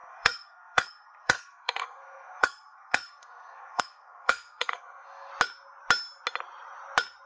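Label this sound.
blacksmith hammer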